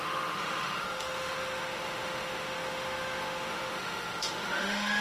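Small handheld electric fan running with a steady motor hum. About four and a half seconds in there is a click, and the hum steps up in pitch as the fan switches to a faster speed setting.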